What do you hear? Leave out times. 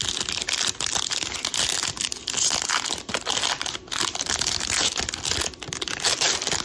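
A trading-card pack's wrapper being torn open and crinkled by hand.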